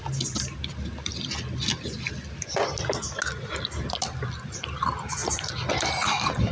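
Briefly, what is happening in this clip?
A child chewing and biting into a small snack close to the microphone, with scattered sharp clicks.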